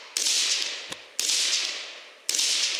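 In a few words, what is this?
rifle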